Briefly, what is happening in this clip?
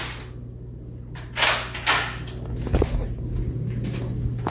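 Toy foam-dart blaster being handled and fired: about fifteen sharp pops and clacks at irregular intervals, four of them much louder than the rest.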